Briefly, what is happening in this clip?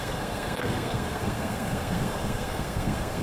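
Steady rushing of wind around the tent.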